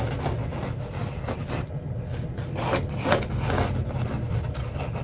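Pencil sketching on a stretched canvas: a run of short rubbing, scraping strokes, a couple of them louder a little past the middle.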